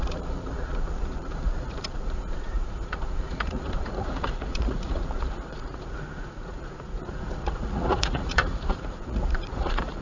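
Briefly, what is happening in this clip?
Suzuki Grand Vitara 4WD crawling slowly over a rocky creek bed, heard from inside the cabin: a steady low engine rumble under frequent knocks, clicks and rattles from the tyres on stones and the body jolting.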